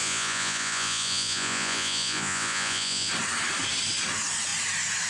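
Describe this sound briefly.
Canister vacuum cleaner running steadily, its hose nozzle sucking soap sludge out of a washing machine's drain pipe fitting.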